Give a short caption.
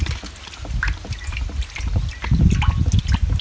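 Cooking oil poured in a thin stream into a large empty aluminium pan, trickling and splashing with many small irregular ticks, over a gusty low rumble.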